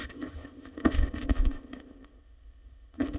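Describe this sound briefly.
Scratching, scuffling and knocking of birds moving against a wooden nest box.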